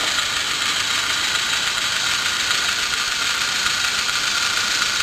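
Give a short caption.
Small H0 scale model locomotive running slowly along the track.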